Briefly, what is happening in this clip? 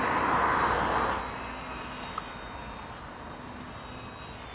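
Electric motor and propeller of a Multiplex FunCub RC plane whining in flight, its thin tone drifting up and down in pitch as it manoeuvres.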